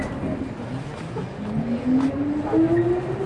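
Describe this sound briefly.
Hokuso Railway 9000 series electric train pulling away from a station, heard from inside the car.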